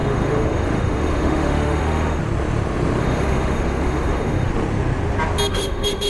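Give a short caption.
Motorcycle engine running while riding in city traffic, its pitch rising and falling with the throttle over a steady low rumble.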